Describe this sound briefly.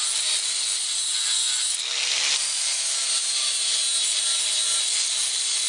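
Angle grinder with a sanding disc grinding the forged steel rebar of a slingshot fork: a steady motor whine under a continuous grinding hiss, with a few short interruptions.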